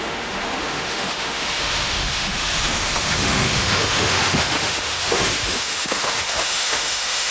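Low rumble and dense hiss of the collapsing North Tower's debris and dust cloud sweeping over the street. The rumble fades about five seconds in, leaving a thinner hiss with scattered small ticks.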